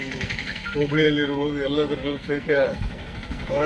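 A man speaking to the camera, his voice starting and stopping in phrases.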